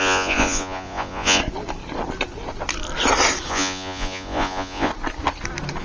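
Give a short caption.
Close-miked chewing and lip smacking from a man eating rice and boiled fish by hand: many small, irregular wet mouth clicks.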